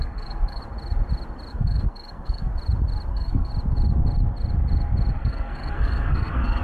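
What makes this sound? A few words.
cricket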